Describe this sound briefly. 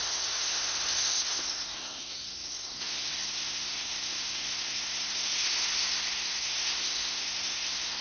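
Handheld plasma cutter cutting 3/16-inch steel plate.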